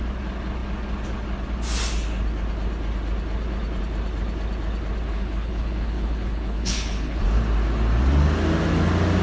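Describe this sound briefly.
Dennis Dart SLF single-decker bus heard from inside the saloon: a steady low engine rumble with two short hisses of air from the brake system.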